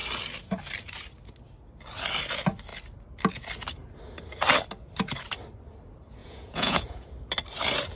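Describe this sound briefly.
Steel brick jointer run along fresh mortar joints in a brick wall: many short scraping strokes.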